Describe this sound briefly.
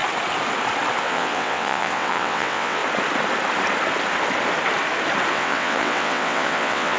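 Floodwater rushing through the slats of a broken bamboo footbridge, close up: a steady, even rushing.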